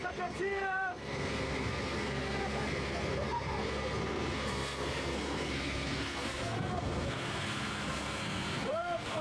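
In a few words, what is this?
gunfire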